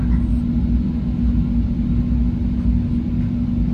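Steady low hum of a cruise ship's machinery heard from inside a cabin: a low rumble with one constant droning tone over it.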